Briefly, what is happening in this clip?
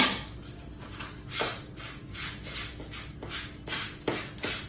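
Wire whisk stirring a dry mix of brown sugar, flour and ground cinnamon in a bowl.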